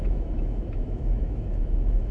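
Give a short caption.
Jeep Gladiator heard from inside the cab under way, a deep engine and road rumble.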